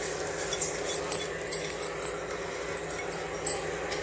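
A few faint clinks of a small steel bowl against a steel mixing bowl as chopped coriander is tipped into batter, over a steady low hum.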